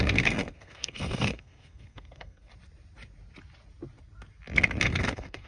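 Two bursts of rustling, scraping noise close to the microphone, each about a second and a half long: the first just after the start, the second about four and a half seconds in.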